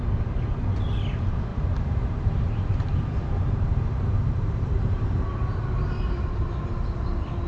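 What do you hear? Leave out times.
Steady low outdoor rumble with two faint, high falling chirps.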